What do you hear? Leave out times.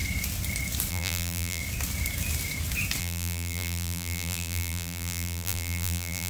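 Burning felled logs and cut brush crackling and popping in an open burn-off, over a low rumble.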